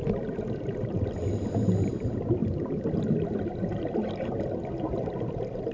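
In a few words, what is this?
water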